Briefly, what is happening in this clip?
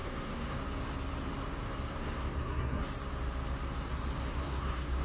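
Compressed-air paint spray gun hissing steadily as the colour coat goes onto a primed bus panel, the hiss cutting out briefly a few times.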